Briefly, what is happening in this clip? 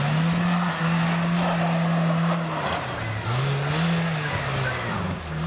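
Off-road SUV's engine revving as it drives through snow and mud.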